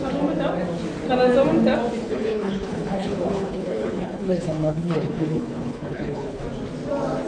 Rijeka, Croatia, Night Of Museums - Sveučilišna knjižnica Glagoljica u glazbi
Nights Of Museums 2017